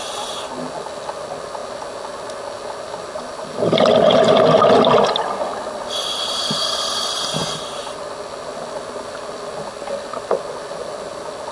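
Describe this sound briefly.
Scuba diver breathing through a regulator underwater.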